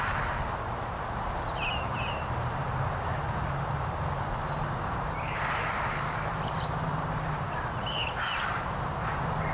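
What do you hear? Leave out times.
Wild birds calling: a few short, harsh caw-like calls.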